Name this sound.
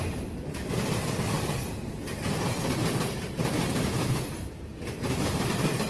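freight train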